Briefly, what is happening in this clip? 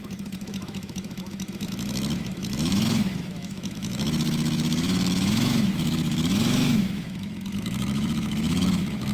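Moki 180 four-stroke radial engine in a quarter-scale RC Yak-11 model.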